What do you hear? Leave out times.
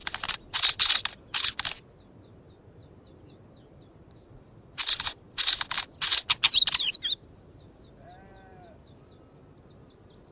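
Northern wheatear singing.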